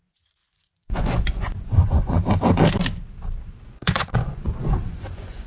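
The crisp crust of a freshly baked whole wheat ciabatta crackling and rasping as the loaf is cut, for about two seconds, followed by a shorter sharp crackle of the crust about four seconds in.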